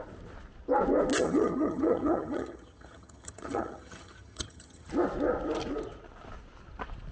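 A dog barking behind a fence in quick volleys. One bark, then a run of rapid barks lasting about two seconds, a single bark near the middle, and another short run of barks past the halfway point.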